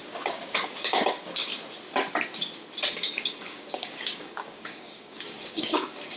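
Kitchen utensils and dishes clinking and scraping, an irregular string of short clicks and knocks.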